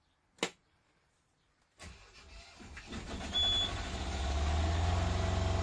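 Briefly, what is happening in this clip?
After a few faint clicks.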